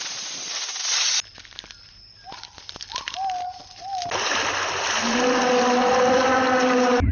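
A snake hissing for a little under two seconds, then a quiet stretch with a few faint clicks and short whistled chirps. About two thirds of the way in, elephants wade through a river: water sloshing and splashing under a steady low tone, which cuts off suddenly near the end.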